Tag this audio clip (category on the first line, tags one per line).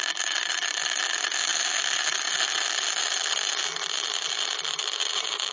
Sound effects > Objects / House appliances
contact
Rice
leaf-audio
cup
Grains